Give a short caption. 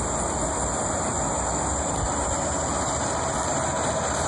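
A small propeller airplane approaching.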